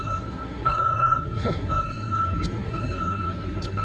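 Vehicle reversing alarm beeping, one steady high-pitched beep repeated in regular pulses, over a low rumble of traffic.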